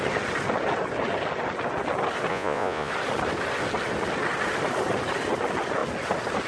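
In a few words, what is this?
wind noise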